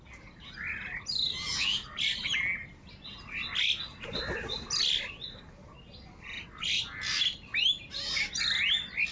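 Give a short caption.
House crows squawking and calling over grain, mixed with higher chirps from other birds.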